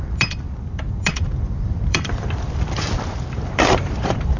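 An axe's back end hammering a steel stake into hard ground: three sharp metallic strikes about a second apart. Near the end comes a longer, rougher scrape of a shovel digging into dirt.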